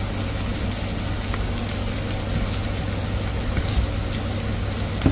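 Sliced onions frying in oil in an uruli, a steady sizzle with a faint crackle, as they are cooked down until soft.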